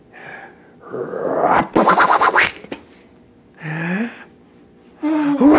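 Infant laughing and squealing while being tickled: a breathy burst of quick, pulsed laughter about one and a half seconds in, then short high vocal squeals near the end.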